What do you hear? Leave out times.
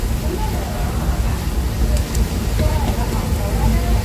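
Cassava patties shallow-frying in a pan of oil, a steady faint sizzle, with a few light clicks of wooden chopsticks turning them.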